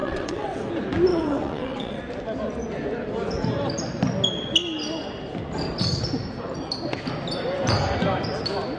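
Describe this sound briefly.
Live basketball game in a gymnasium: a ball bouncing on the hardwood floor, short high sneaker squeaks, and players' and spectators' voices echoing in the hall.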